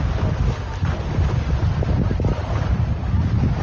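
Wind buffeting the microphone over choppy sea waves washing onto the shore, with a few short knocks about halfway through.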